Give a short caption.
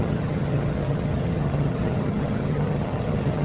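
Inside a Keihan limited express train car running between stations: a steady rumble with a humming tone, and a few faint clicks and knocks now and then.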